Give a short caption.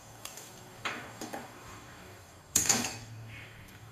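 Flat wooden spatula stirring dry roasted moong dal powder in a nonstick pan: a few soft scrapes and taps.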